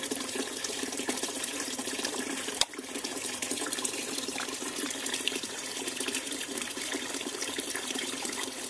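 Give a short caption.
Steady rush of running, splashing water.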